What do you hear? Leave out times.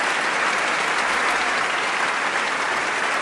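Concert audience applauding steadily, with a dense, even clapping that holds throughout.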